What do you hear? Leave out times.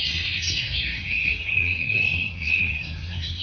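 Songbirds singing in an early-morning forest chorus.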